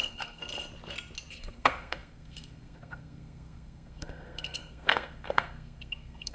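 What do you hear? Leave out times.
Hands working adhesive tape onto a solar oven tube: irregular clinks and taps of a small metal tool against the tube, with crinkling and rustling of the tape's backing paper.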